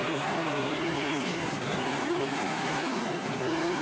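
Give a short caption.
A field of IMCA sport modified dirt-track race cars racing together, many V8 engines running hard at once, their pitches rising and falling as the cars accelerate down the straights and lift for the turns.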